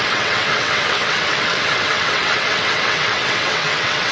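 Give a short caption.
Plastic-film flexographic printing press and bag-making machinery running: a loud, steady mechanical hiss with a faint high whine held under it.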